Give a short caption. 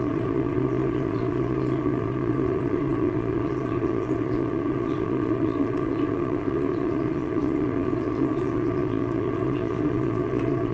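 A steady low hum with a few faint, scattered ticks over it.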